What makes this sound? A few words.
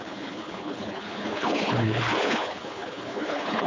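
water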